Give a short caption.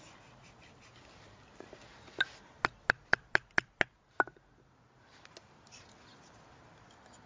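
LionSTEEL knife whittling green wood: crisp clicks of the blade slicing off shavings.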